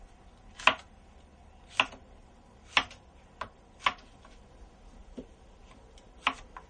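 Kitchen knife dicing zucchini and yellow squash, the blade knocking on the cutting board in single sharp chops about once a second, unevenly spaced.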